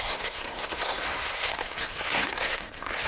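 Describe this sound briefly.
Sheet of paper crinkling and rustling as hands fold and press it over food on a wooden table, with a few sharp crackles of the paper.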